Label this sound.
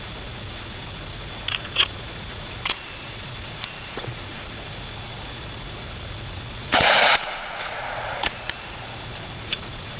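pistol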